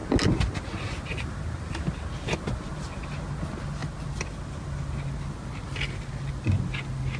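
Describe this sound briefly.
Scattered clicks and knocks of metal and plastic as a Mercedes C-Class W204 front headrest's chrome posts are worked free of the seat back's plastic guide sleeves and a tool is pushed into a sleeve.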